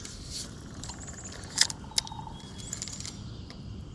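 Spinning reel being worked on a light fishing rod: a short run of fine, rapid ticks from the cranked reel and two sharp clicks about half a second apart, a little under two seconds in, over steady outdoor background noise.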